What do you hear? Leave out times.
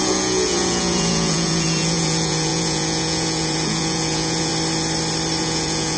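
Sun Joe SPX3001 electric pressure washer switching on suddenly as the trigger is squeezed: the 1800-watt motor and pump hum steadily under the hiss of the water jet.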